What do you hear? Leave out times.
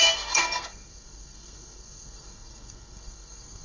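A wire whisk beating sugar into a little milk in a small enamel saucepan to dissolve it, its wires tapping and scraping quickly against the pan, which rings with each tap.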